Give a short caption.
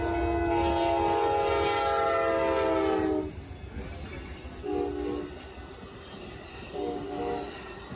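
Amtrak locomotive's multi-note air horn sounding for a grade crossing.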